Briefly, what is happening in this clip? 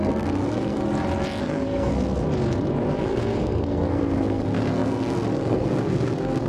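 Cracker Box inboard race boats' engines running hard, their pitch rising and falling with the throttle.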